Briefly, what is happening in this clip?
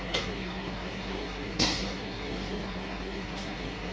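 Heavy machinery running with a steady hum while a steel container is handled, with sharp metal clanks and knocks.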